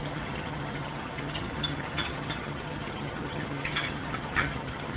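Chicken curry gravy simmering in a pot with a steady bubbling hiss, while a spoon clinks against the pot a few times as ground almonds are added and stirred in.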